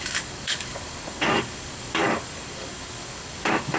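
A few faint, brief rustles of fabric being handled, with a light click a little under a second in.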